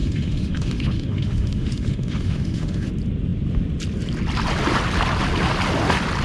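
Water dripping and trickling from a prawn scoop net lifted out of shallow water, then, about four and a half seconds in, a couple of seconds of louder splashing as the net is swept and the wader moves through the water. A steady low rumble runs underneath.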